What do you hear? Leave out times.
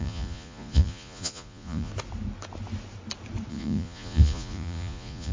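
Close handling noise against a cat: a scatter of small clicks and a few sharp low knocks as the cat brushes against the camera.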